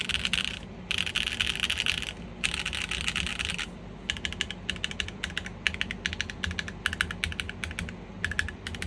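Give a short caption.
Typing on a GEONWORKS F1-8X V2 custom mechanical keyboard with factory-lubed Diamond Avalon switches on an aluminum plate and GMK keycaps, with no added dampening. Fast runs of keystrokes come in bursts.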